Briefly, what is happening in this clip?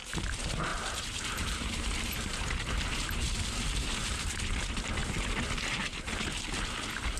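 A YT Capra full-suspension mountain bike being ridden down a rough, wet trail: tyres rolling over rocks and roots, with a dense stream of small knocks and rattles from the bike, over a steady low rumble of wind and trail noise on the microphone.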